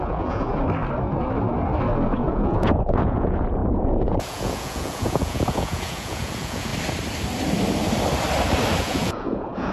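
Breaking shorebreak wave heard from a camera at water level inside it: a dense rush of churning water. About four seconds in the sound cuts to surf crashing on the beach heard from the shore, with a faint steady high-pitched tone over it. Near the end it cuts back to water sloshing around the bodyboard.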